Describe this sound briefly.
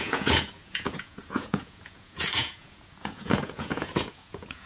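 Handling noise as a motherboard with its CPU cooler is moved about on a cardboard box: rustling and a few sharp clicks and knocks.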